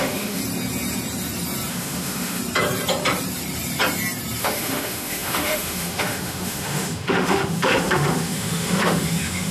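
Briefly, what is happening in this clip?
A hand hammer beats the bent steel roof frame of an excavator cab to straighten it. Scattered, softer knocks come first.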